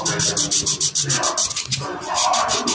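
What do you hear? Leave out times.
Wax crayon scrubbed rapidly back and forth on workbook paper, colouring in a letter.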